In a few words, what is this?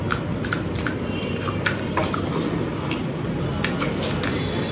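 puri shells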